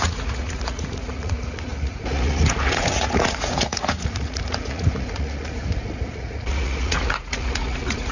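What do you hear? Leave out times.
Car tyre rolling over water-filled balloons on wet asphalt, the balloons bursting one after another with splashes of water and water beads in several loud bursts. The car's engine runs steadily underneath.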